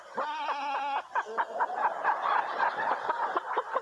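A man's voice imitating a bleating farm animal: one wavering, goat-like cry about half a second in, lasting under a second, followed by laughter.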